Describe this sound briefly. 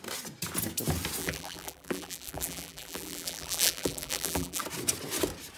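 Unpacking noise: hard plastic cleaner attachments being worked out of a styrofoam packing tray, giving irregular rubbing, scraping and knocks of plastic against foam and plastic.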